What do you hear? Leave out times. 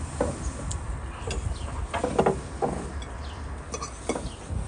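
Metal forks and serving tongs clinking and scraping on ceramic plates as food is served and eaten: a loose series of light clinks and clicks, some with a short ring.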